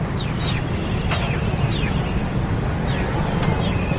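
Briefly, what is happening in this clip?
Birds chirping, with occasional cawing calls, over a steady low rumble.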